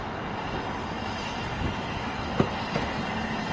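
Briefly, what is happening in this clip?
Double Fairlie narrow-gauge steam locomotive Merddin Emrys drawing a train of carriages toward the listener, its running noise growing steadily louder.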